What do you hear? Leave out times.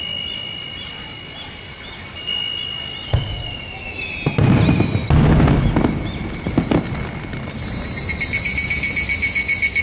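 Insects chirping in an even, rapid pulsing rhythm.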